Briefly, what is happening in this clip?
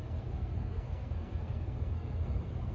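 Steady low rumble of an idling vehicle engine.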